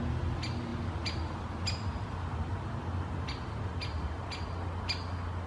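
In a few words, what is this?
woodpecker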